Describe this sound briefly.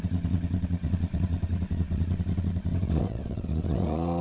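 A 1990 Honda VFR750F's V4 engine idling loudly with its slip-on silencer removed.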